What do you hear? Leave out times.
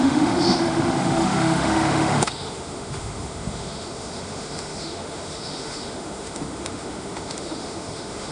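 British Rail Class 153 diesel railcar's underfloor engine running steadily as the unit approaches.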